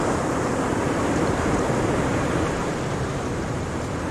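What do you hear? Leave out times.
Ocean surf.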